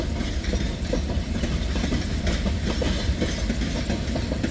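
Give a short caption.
Norfolk Southern manifest freight train's cars, mostly tank cars, rolling past close by: a steady loud rumble of steel wheels on the rails.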